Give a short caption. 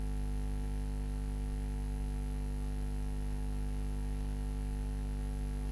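Steady electrical mains hum in the recording: a low drone with a ladder of overtones and a faint high whine above it, unchanging throughout.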